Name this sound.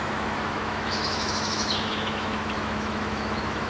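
ambience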